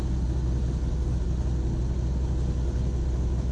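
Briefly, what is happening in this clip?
An engine on the bowfishing boat running at a steady speed, a loud constant low drone.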